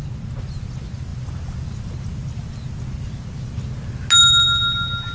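A single bright bell-like ding about four seconds in, ringing out for about a second, over a low steady rumble.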